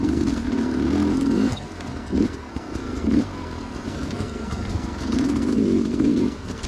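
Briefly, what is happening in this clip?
Two-stroke dirt bike engine running hard and revving up and down as the throttle is worked.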